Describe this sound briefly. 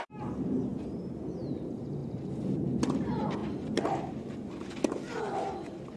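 Tennis rally on a clay court.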